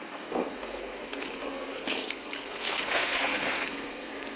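Water splashing alongside a jet ski, loudest from about two to four seconds in, over the jet ski's engine running steadily at idle.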